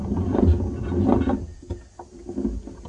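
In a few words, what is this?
ring roller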